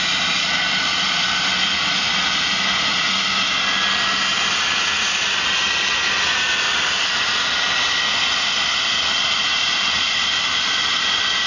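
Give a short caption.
English Electric Lightning's jet engines running steadily on the ground with the aircraft standing still: a loud, even rush of jet noise with high whining tones that drift slowly in pitch.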